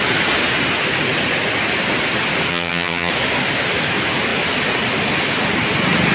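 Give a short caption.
Steady rushing of water released through the gates of a river barrage.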